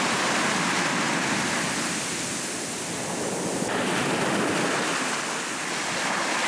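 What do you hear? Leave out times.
Small sea waves breaking and washing up a coarse-sand beach.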